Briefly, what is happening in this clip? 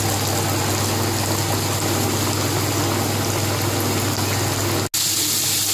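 Flour-coated chicken pieces deep-frying in hot oil, the oil bubbling and sizzling steadily over a low hum.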